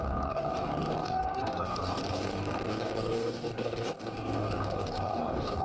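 Yamaha XJ6's inline-four engine pulling under acceleration, heard from the rider's seat with wind noise over the microphone. The engine note climbs in pitch, breaks briefly about three and a half seconds in, then runs on.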